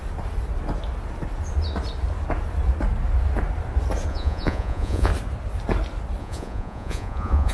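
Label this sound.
bird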